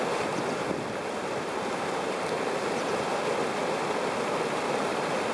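Water pouring over a low weir and churning into whitewater below: a steady, even rushing with no breaks.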